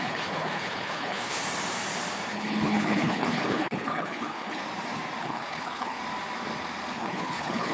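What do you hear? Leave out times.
Northern Class 158 diesel multiple units on the move: diesel engines running under a steady rumble of wheels on rail.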